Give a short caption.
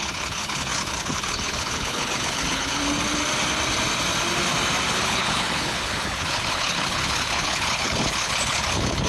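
Diesel engine of a 2008 International 7500 WorkStar dump truck running steadily, growing gradually louder, with a few short clunks.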